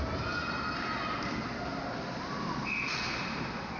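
Steady hubbub of an indoor ice rink during play. About three seconds in, a referee's whistle sounds once as a steady shrill tone for about a second, calling a stop in play that goes against the team with the puck.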